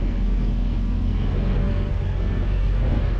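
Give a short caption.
A steady low engine drone with wind buffeting the microphone.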